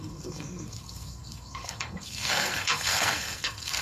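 Water poured from a steel bucket onto loose soil around a freshly planted sapling, splashing and soaking in: its first watering after planting. It starts about two seconds in, after faint bird chirps.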